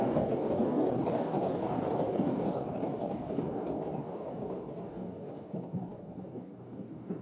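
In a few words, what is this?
train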